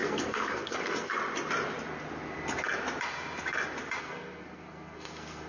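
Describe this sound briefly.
Stainless-steel weight-sorting machine for chicken feet running: sharp metallic clacks and clinks at irregular intervals over a low steady hum.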